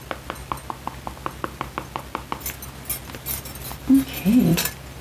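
Oil pastel stick tapped rapidly on paper, about six light taps a second, stopping about two and a half seconds in. A few scraping strokes follow, then a couple of soft knocks near the end.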